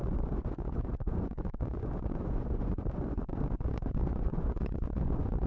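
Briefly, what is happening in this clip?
Car driving at road speed, heard from inside the cabin: loud, steady road and engine noise with no letup, and a couple of brief clicks.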